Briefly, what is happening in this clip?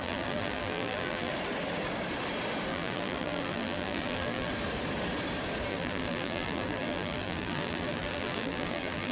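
Freight cars (tank cars, coil cars and covered hoppers) rolling past close by at steady speed: a continuous loud rumble and clatter of steel wheels on rail. A faint high squeal from the wheels runs through it.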